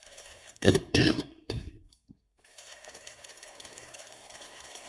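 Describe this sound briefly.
Sewing machine running steadily as it stitches hand-push (free-motion) embroidery, the fabric in a hoop moved by hand under the needle. The sound cuts out briefly a few times.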